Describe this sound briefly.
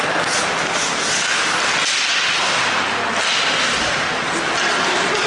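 Ice hockey play: skate blades scraping and carving the ice in a steady hiss, with a few sharp clacks from sticks and the puck.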